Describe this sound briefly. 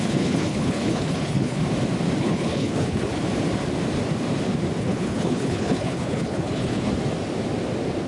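Steady rush of ocean surf breaking and washing up a sandy beach, with wind on the microphone.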